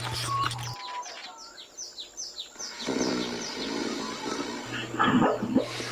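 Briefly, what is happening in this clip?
Birds chirping.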